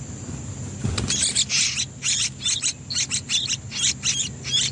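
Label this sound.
nestling bird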